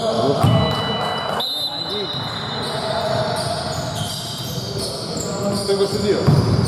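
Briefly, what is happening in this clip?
Basketball bouncing on a hardwood gym court during play.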